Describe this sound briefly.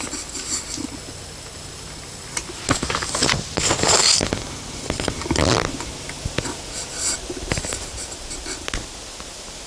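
Handling noise inside a hunting blind.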